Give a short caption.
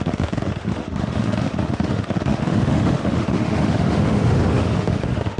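A fireworks starmine barrage: a few scattered pops.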